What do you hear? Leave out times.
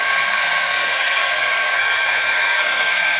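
HO scale model diesel locomotive and train running on the layout track with a steady, even whir that holds a few fixed tones throughout.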